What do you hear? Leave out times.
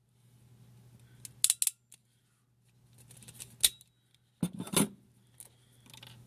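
Ratcheting RJ45 cable crimper cutting and stripping a Cat-5 network cable: about six short clusters of sharp clicks and snips from the tool's ratchet and blades.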